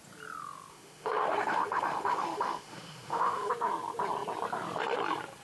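Mating leopards growling loudly in three rough bouts, starting about half a second in and stopping near the end.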